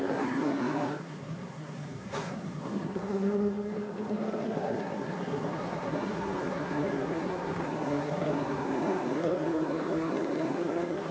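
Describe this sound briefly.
1928 Graham Brothers truck's engine running under way, its note climbing slowly as the truck gains speed.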